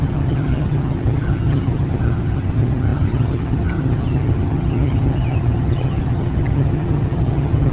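Birds chirping in short, repeated notes, several a second, over a steady low rumble.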